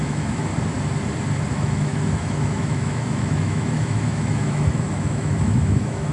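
Steady low mechanical hum with a hiss over it, with a slight swell about four and a half to five and a half seconds in.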